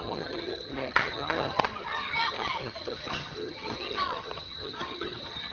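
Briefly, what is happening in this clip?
Distant voices of players and spectators talking and calling across a baseball field, with a few sharp knocks or claps.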